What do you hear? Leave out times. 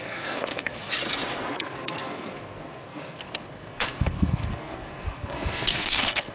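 Rustling and scraping noises with scattered sharp clicks.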